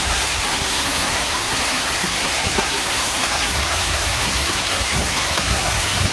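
Steady heavy rain: a dense, even hiss of falling rain with a low rumble underneath.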